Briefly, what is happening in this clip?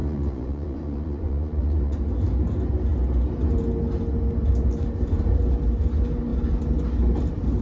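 Ichibata Electric Railway 7000-series electric railcar running along the line, heard from inside the car: a steady low rumble of wheels on rail.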